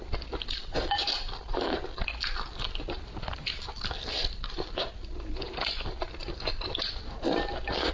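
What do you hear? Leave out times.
Close-miked eating: sweet potato glass noodles being slurped and chewed, with many irregular wet smacks and clicks of the mouth.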